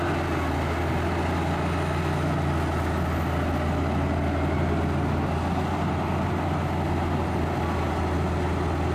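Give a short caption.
Heavy diesel engine of earthmoving machinery running with a steady low drone, with small shifts in load now and then.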